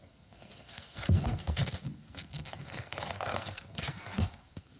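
Paper pages of a picture book being handled and turned: papery rustling and crinkling with several sharp taps, the loudest about a second in and another near the end.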